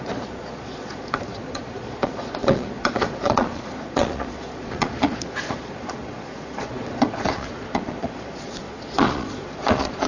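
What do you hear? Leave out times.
Plastic push-pin bumper retainers being pried out with a trim tool: a series of sharp, irregular clicks and snaps as each clip pops loose, with small plastic rattles between them.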